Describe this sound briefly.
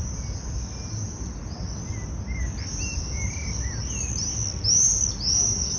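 Many small birds chirping and calling in a continuous high-pitched chatter.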